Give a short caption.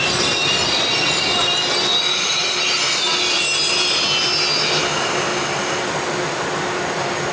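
Electric commuter train on the MTR East Rail line, its wheels squealing on the rails with a rumbling running noise beneath.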